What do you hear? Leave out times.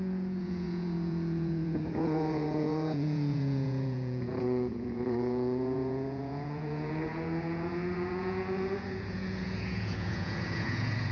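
Several motorcycles passing through a hairpin bend one after another, engine note falling as they slow into the corner and climbing again as they accelerate out.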